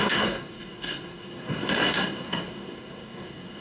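Short metal clunks and scraping as a Snapper rear-engine riding mower is turned around on the workbench: a clatter at the start and another brief one about two seconds in.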